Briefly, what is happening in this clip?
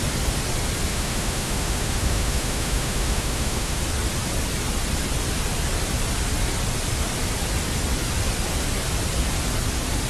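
Loud, steady static hiss across all pitches, unchanging throughout, with no distinct events.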